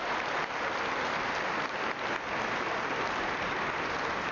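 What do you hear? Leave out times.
Audience applauding steadily, a dense wash of many hands clapping at once.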